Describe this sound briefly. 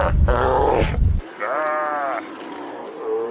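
Steller sea lions calling from a rock haul-out: pitched calls.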